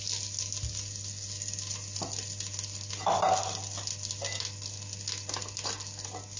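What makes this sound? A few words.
sizzling butter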